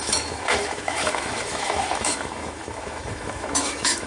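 Jaggery syrup simmering in a steel pot while the melting lumps are stirred, with a few sharp clicks of the metal ladle against the pot.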